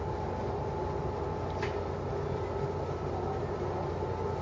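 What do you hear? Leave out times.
A train pulling slowly out of a station, heard from inside the carriage: a steady low engine hum and running rumble.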